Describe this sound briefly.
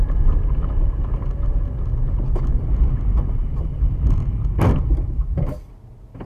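Car driving, heard through a dashcam: steady low road and engine rumble with a few light clicks.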